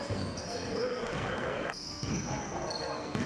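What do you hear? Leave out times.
Live basketball game in a hall: the ball bouncing on the hardwood floor, sneakers making many short high squeaks, and players calling out, all echoing in the gym.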